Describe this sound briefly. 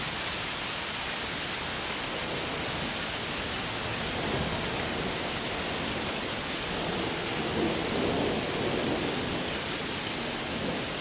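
Steady rain in a thunderstorm.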